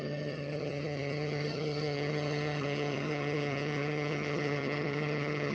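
KLH 403A indoor/outdoor loudspeakers playing back a steady droning passage, with a low hum and a few held tones, slowly getting louder.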